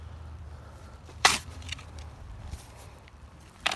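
Shovel scooping soil and tossing it into the hole around a plastic septic tank riser during backfilling: two short, sharp scrapes of the blade in the dirt, the louder about one and a half seconds in and another near the end, over a low steady rumble.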